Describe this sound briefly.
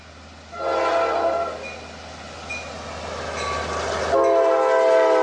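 Diesel freight locomotive horns sounding over the rumble of the train.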